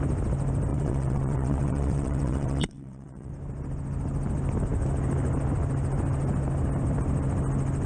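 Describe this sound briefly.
Helicopter engine and rotor noise, a steady loud drone with a strong low hum, heard from an open-door cabin.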